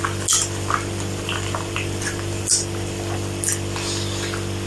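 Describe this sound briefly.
A person chewing chuka seaweed salad: soft, wet mouth sounds with a few sharp clicks.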